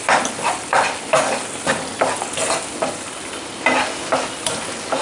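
Wooden spatula stirring and scraping onion and ginger-garlic masala in a non-stick kadai, with irregular strokes about every half second over a steady sizzle of frying in oil.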